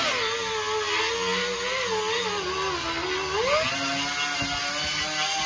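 Right-angle air die grinder with a Scotch-Brite style disc whining as it cleans the steel door skin back to bare metal around a cut-out rust hole. The pitch sags while the disc is pressed against the edge, then climbs back up about three and a half seconds in as the disc is lifted off and spins free.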